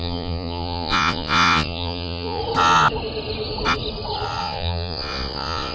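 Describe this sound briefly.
Wild grassland ambience fading in.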